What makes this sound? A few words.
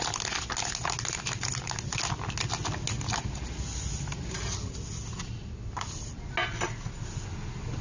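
plastic sachet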